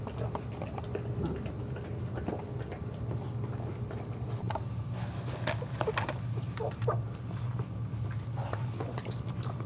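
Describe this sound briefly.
Three-day-old Boxer puppies suckling and the Boxer mother licking them.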